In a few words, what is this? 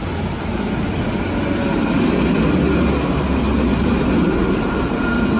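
tram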